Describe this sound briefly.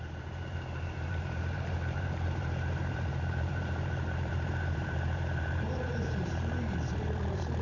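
Ford Super Duty pickup's diesel engine at full throttle pulling the weighted sled, its revs wobbling quickly and slowly sinking under the load.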